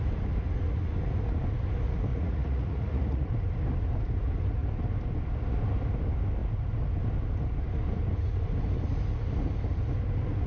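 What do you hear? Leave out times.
Wind buffeting the microphone of a camera riding on a racing bicycle: a loud, steady low rumble.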